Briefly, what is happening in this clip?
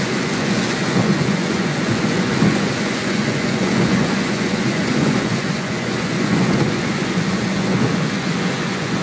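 Rain hitting a moving car, with tyres hissing on the wet road and the engine running, heard from inside the car.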